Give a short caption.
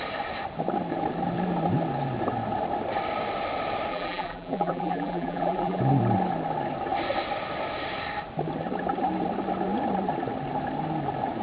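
Scuba diver breathing underwater through a regulator.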